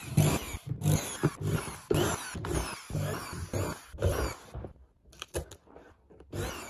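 Power drill-driver backing screws out of a plywood crate lid, the motor running in a series of short bursts with brief pauses. Then a few light clicks and knocks, and one more short burst near the end, as the loosened screws are handled.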